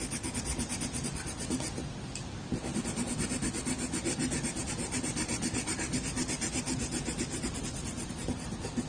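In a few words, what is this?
coloured pencil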